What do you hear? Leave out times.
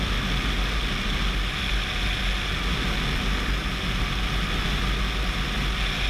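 Flex-wing microlight trike's engine and pusher propeller running steadily in cruise flight, mixed with the rush of air past the open cockpit.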